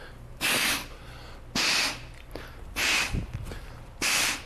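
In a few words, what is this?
breathing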